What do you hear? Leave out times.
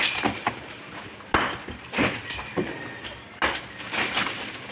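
Hammer blows against a plastered concrete wall being demolished.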